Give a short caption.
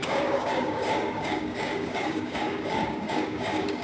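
A steady mechanical whirring hum from a small motor.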